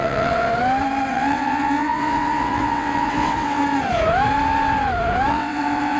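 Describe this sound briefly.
The brushless motors and propellers of a Realacc XS220 FPV racing quadcopter, run by Racerstar Labs 28A ESCs, whine as heard from the onboard camera.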